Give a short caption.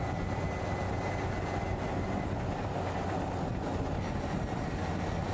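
Quad bike engine running on the move, its pitch falling and rising with changes in speed, over a steady road noise.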